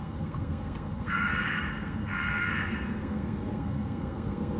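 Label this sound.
crow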